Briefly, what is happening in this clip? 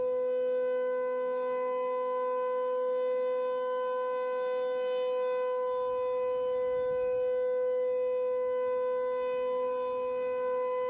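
Federal Signal 508 rotating outdoor warning siren sounding its steady alert signal: one loud, unwavering tone that swells and fades gently as the horn turns.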